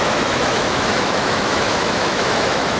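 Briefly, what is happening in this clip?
Waterfall and glacial river rapids: white water pouring over rocks with a steady, unbroken rush.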